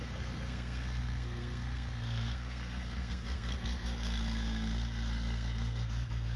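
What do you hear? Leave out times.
Diesel engine of earthmoving machinery running steadily, its note rising and falling, with metallic clanking and rattling throughout.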